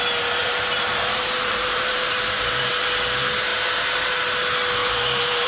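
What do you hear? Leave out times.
Electric die grinder running with a carving bit grinding into wood, a steady whine over a rasping hiss.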